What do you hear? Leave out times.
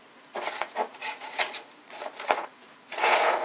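Stiff drafting-vellum sheets rustling and crackling as they are flexed, slid and slotted together, with irregular small clicks and a few longer swishing rustles.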